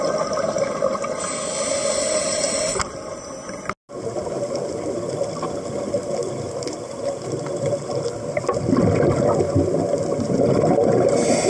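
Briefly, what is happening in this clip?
A scuba diver's regulator breathing, heard underwater.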